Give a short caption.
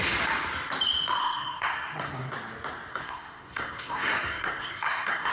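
Table tennis rallies: the celluloid-type plastic ball clicking off the table and the bats in quick alternation, echoing in a sports hall.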